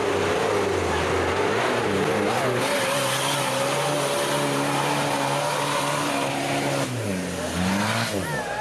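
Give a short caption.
Off-road 4x4 truck engine revving up and down under load as it works through deep mud, with spectators shouting over it.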